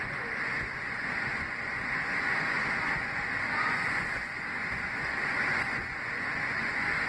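Kawasaki R160B subway car with Siemens propulsion running along the elevated track, heard from inside the car: a steady rolling rumble and hiss of wheels on rail with a faint steady whine.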